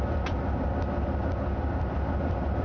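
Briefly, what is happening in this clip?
GE C44AC diesel-electric locomotive (V16 GE 7FDL engine) running steadily, a deep, even engine sound with a steady whine over it. A few faint clicks come through now and then.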